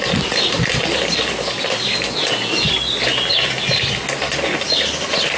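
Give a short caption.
Cane Corso dogs and puppies eating dry kibble from a metal bowl: faint, quick, irregular crunching and clicking. High bird chirps come and go over it.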